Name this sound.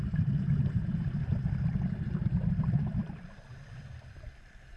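scuba bubbles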